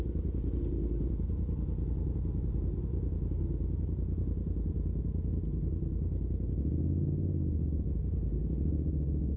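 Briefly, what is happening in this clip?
A Polaris RZR side-by-side's engine runs steadily at low revs.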